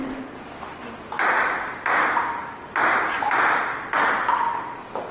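Table tennis ball clicking against paddles and the table in a rally, about a click every half second starting one and a half seconds in, each one echoing briefly in a large hard-walled room.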